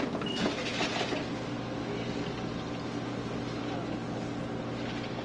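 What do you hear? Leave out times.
Touch-screen beverage dispenser running as a plastic jug is filled with drinking water under its nozzle.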